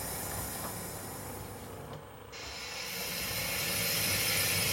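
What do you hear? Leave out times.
Steam locomotive sound on a model railway, mostly a steady hiss of steam.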